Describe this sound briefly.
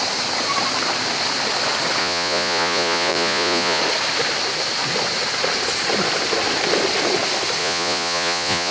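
Shallow river rushing steadily over stones, with irregular splashing as a herd of goats wades through the water.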